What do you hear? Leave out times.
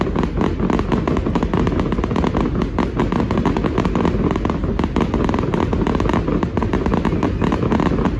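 Fireworks display.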